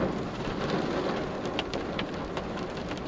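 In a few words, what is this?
rain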